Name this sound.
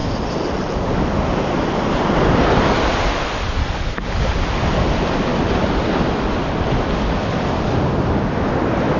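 surf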